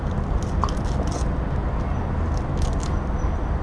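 Steady low background hum, with a few faint short clicks and sips as a child drinks from a plastic cup.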